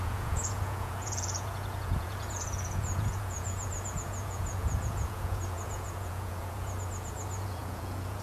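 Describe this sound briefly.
Outdoor ambience: short, rapid, high-pitched chirping trills repeat again and again over a steady low rumble.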